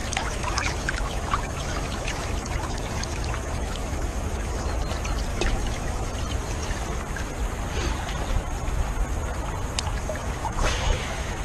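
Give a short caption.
River water splashing and trickling around the angler's hands as a hooked fish is handled at the surface, over the steady flow of the river.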